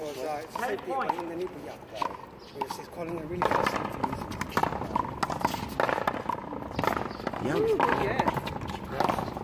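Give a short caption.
A small rubber ball struck with paddles and smacking off a concrete wall during a one-wall paddleball rally.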